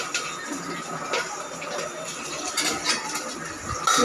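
Spices frying in oil in an open aluminium pressure cooker, a faint steady sizzle with a few light clicks. Near the end a metal spoon knocks sharply against the pot.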